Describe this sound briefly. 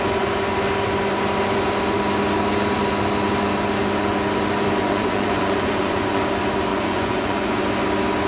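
Steady machine hum, held at one unchanging pitch with several fixed tones over a rushing noise, like machinery running at constant speed.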